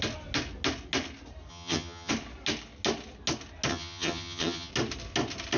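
Hammer nailing the wooden boards of a beehive together: about fifteen sharp, even blows at roughly two to three a second, with a short pause a little over a second in.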